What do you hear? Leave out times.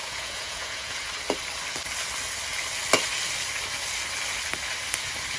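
Snakehead (sol) fish steaks sizzling in oil in a steel wok.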